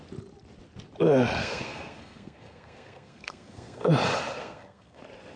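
A man grunting hard with strain twice, loud "ugh" sounds falling in pitch, about half a second in and again about three and a half seconds in, as he wrestles a big catfish by hand. Water splashes as the fish thrashes in the shallows.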